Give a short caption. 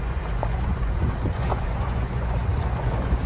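Car driving, heard from inside with wind rushing in through a side window stuck half open.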